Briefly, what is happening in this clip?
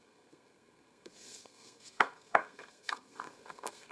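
Scattered small clicks, taps and rustles of a plastic water bottle and its cap being handled while glitter is added.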